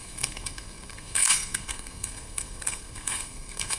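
Plastic clicks and ticks of a QJ Super Square-1 twisty puzzle being turned by hand: light ticks, with one sharper click about one and a half seconds in.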